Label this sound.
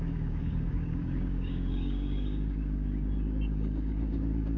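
motorcycle engine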